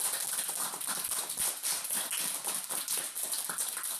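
Applause: a small group of children clapping their hands, a fast dense patter of claps.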